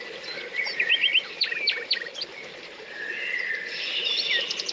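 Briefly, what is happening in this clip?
Several small songbirds singing and calling outdoors, with repeated quick chirps and short trills coming and going, over a steady low background noise.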